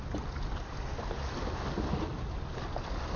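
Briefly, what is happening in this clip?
Sea waves washing on a rocky shore, with wind buffeting the microphone in a steady low rumble.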